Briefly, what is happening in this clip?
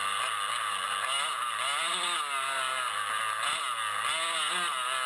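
Dirt bike engine heard close up from on the bike, running loud and continuously as it is ridden.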